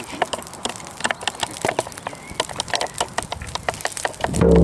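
Freshly lit brush fire crackling and popping in quick irregular snaps. Near the end a loud, deep ringing tone is struck and begins slowly fading.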